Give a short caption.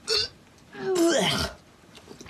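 A man gagging and retching in disgust at a mouthful of peanut butter.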